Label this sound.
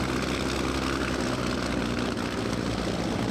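aircraft engine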